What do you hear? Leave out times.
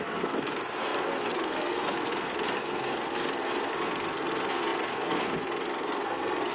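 ChME3 shunting locomotive's six-cylinder diesel engine running steadily as the locomotive moves away along the track.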